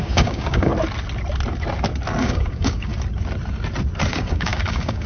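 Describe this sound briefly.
Scattered knocks and rattles of a woven-bamboo shrimp trap being handled, over a steady low rumble.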